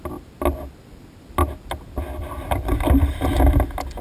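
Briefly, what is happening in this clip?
Hiking footsteps scuffing and knocking over rock and gravel.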